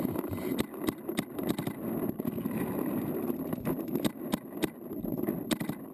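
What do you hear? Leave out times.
Paintball markers firing in scattered pops.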